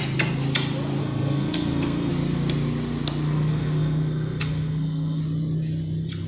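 A steady low motor hum, with sharp clicks scattered through it, several close together in the first second.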